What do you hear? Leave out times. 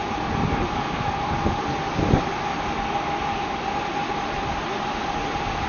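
Purple Northern passenger multiple-unit train moving past and drawing away along the platform.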